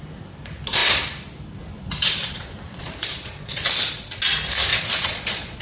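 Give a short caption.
Irregular sharp clicks and ticks from a flexible tape measure being drawn out and handled against a road-bike handlebar.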